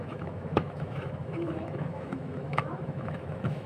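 A small cardboard box being opened by hand: quiet rustling and handling of the card, with two sharp clicks about two seconds apart.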